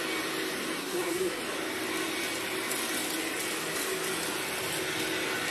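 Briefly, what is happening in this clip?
Workhorse upright vacuum cleaner running steadily as it is pushed back and forth over carpet, its motor holding a steady hum.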